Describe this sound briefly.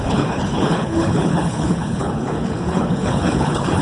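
A freight train of covered hopper cars rolling steadily past, with the continuous rumble and rattle of steel wheels on the rails.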